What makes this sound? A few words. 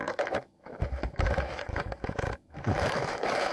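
scraping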